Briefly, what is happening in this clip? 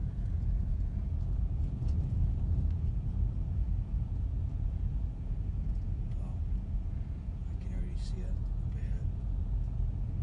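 Steady low rumble of a car driving along a paved road, heard from inside the cabin.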